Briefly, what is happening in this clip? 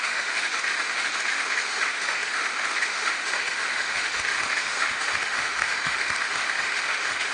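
Audience applauding.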